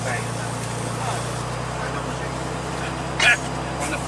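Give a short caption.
Light aircraft's piston engine and propeller running at a steady drone, heard from inside the cabin.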